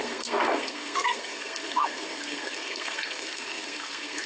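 Close-up eating sounds of instant noodles: wet mouth clicks and smacks while chewing, with a short noisy slurp about half a second in.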